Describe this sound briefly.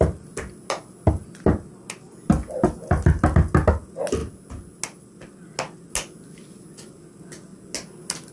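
Chocolate chip cookies being snapped and crumbled by hand over a plastic bowl: sharp, irregular crisp snaps.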